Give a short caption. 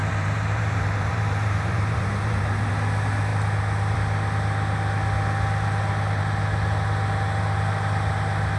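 Large mining dump truck's diesel engine running steadily with a low hum while its raised dump body is lowered.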